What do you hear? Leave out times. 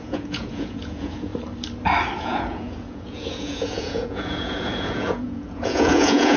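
Slurping of rice noodles from spicy soup.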